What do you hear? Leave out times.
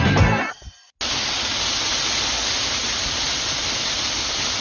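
Steady heavy rain falling outside a trail shelter, an even hiss, heard from under the shelter roof.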